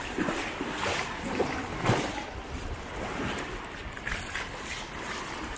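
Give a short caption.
Seaside ambience: surf washing on the shore.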